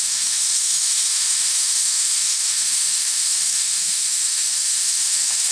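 Paneer, onion, tomato and capsicum sizzling steadily in a hot steel frying pan.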